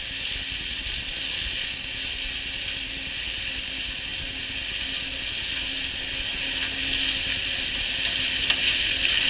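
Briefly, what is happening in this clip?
New Holland tractor running with a Shelbourne flail hedge cutter on its reach arm, the spinning flail head hissing as it mows the grass of a ditch bank over a steady engine hum.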